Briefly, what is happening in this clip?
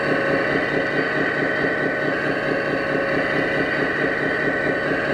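Radio-controlled Hitachi Zaxis 330 excavator model running steadily while it digs and swings.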